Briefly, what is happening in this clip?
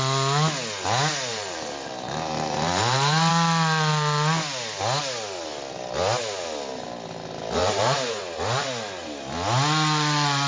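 Huyosen gas chainsaw running at high revs while cutting logs.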